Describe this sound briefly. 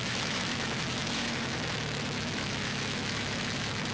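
24-litre Napier Lion W12 aero engine of the Napier-Bentley running loud through open stub exhausts, revved while standing.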